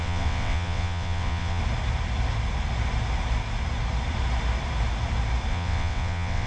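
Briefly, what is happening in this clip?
Single-engine light airplane running steadily on final approach, engine and propeller heard from a camera mounted outside on the wing, with heavy wind rumble on the microphone.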